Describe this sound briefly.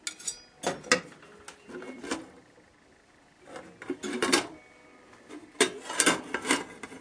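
Stainless steel saucepan lid lifted and handled.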